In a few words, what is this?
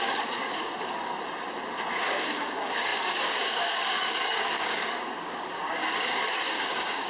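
RC tank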